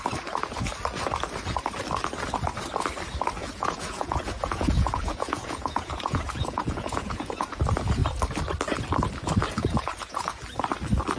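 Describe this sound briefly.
Horse's hooves clip-clopping at a walk on a packed dirt track, a steady run of hoof strikes heard from the saddle.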